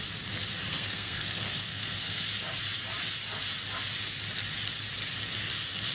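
Minced meat, onions and spices frying in hot oil in a wok, a steady sizzle, with a spatula stirring through it and a few light ticks from the spatula about two and a half to three and a half seconds in. A low steady hum lies underneath.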